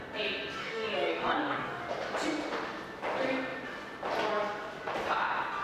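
A person's voice in short pitched phrases about a second apart, with the echo of a large room.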